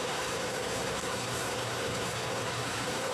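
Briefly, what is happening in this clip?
Sheet of origami paper being folded and creased by hand: scattered faint crinkles and small snaps.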